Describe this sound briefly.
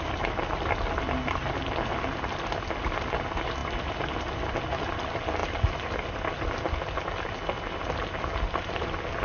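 Kitchen tap running into a steel bowl in a sink, splashing as leafy greens are swished and rinsed by hand.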